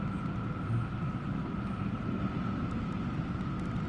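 B-class articulated tram running past amid road traffic: a steady low rumble with a thin, steady high tone over it.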